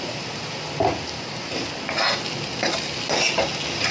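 Steel ladle stirring and scraping spiced potato cubes around a metal kadhai: a handful of sharp scrapes at uneven intervals, more frequent toward the end, over a faint steady sizzle from the pan.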